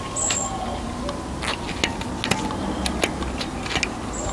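A few faint, sparse clicks and ticks, the sharpest about two and a half seconds in, as of small handling knocks on a workbench.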